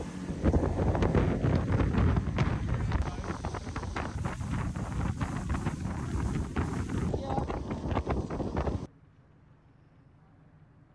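A boat running on the water, with its motor and heavy wind buffeting on the microphone. The noise cuts off suddenly about eight and a half seconds in, leaving a low, steady hush.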